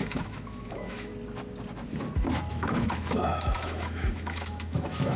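Wrench working loose the oil pan drain plug on a BMW E30: a few sharp metal clicks and clinks, the sharpest about two and a half seconds in.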